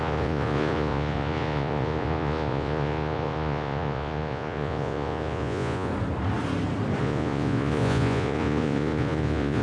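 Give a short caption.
A pack of dirt-track race cars racing, their V8 engines running hard in one continuous mix, with the pitch rising and falling as the cars come through the turns and past.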